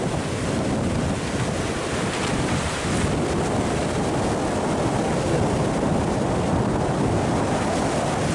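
Sea surf breaking and washing over shoreline rocks, a steady rushing wash, with wind buffeting the microphone.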